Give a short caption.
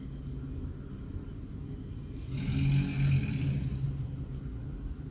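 Low, steady background rumble.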